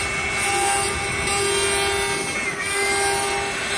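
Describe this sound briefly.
CNC router spindle whining at a steady pitch while its bit clears a pocket in a wooden door panel.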